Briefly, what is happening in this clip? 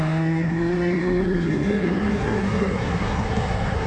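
Rotax DD2 race kart's 125 cc two-stroke engine heard onboard at race speed. Its pitch climbs steadily under throttle, drops sharply several times as the driver lifts or brakes for corners, and climbs again out of each one.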